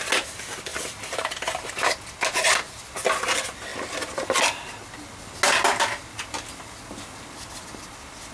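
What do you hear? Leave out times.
Velo Orange cork handlebar grips being unpacked and handled: scattered light knocks, clicks and rustles.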